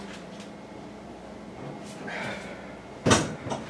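A glass beer bottle falls to the floor and breaks: one sharp crash about three seconds in, followed by a smaller clink.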